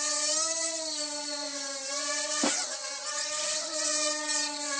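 Hubsan X4 micro quadcopter's four small motors and propellers buzzing in flight, a steady high buzz whose pitch wavers slightly as the throttle and attitude change, with one brief sharp sound about two and a half seconds in. The quad has just been repaired after a motor was ripped out, and it flies, though not in a steady hover.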